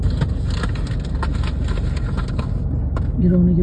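Steady low car rumble with many small clicks and rattles. Near the end a person briefly hums a short steady note.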